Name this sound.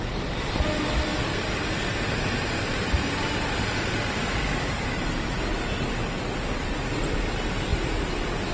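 street traffic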